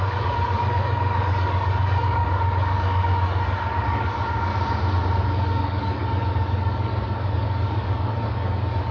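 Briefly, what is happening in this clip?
Union Pacific manifest freight train passing, a steady low rumble with wheel and car noise.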